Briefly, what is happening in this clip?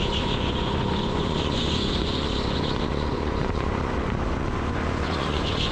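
Racing kart engine running hard, heard from the driver's seat, its pitch rising and falling with throttle as the kart laps the circuit.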